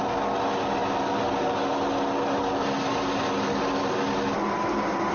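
Electric grape crusher-destemmer running steadily, its stainless-steel screw auger feeding whole grape clusters through to be destemmed and crushed. A steady machine hum with several held tones, which shift about four and a half seconds in.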